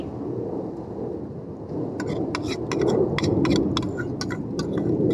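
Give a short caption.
Metal spoon scraping and clinking inside a stainless steel pot.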